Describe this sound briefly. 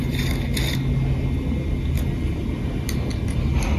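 A hex key turns the template fixing screws on a metal bassoon tip profiling machine: faint scattered metal clicks and small scrapes.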